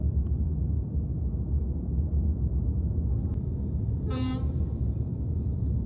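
Steady low road and engine rumble heard from inside a moving vehicle. About four seconds in, a vehicle horn gives one short toot.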